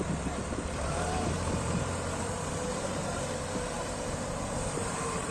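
Diesel engine of a New Holland 3600-2 tractor running under load, pulling a trolley heavy with soil; it picks up and gets louder about half a second in, then holds steady. Men's voices are heard over it.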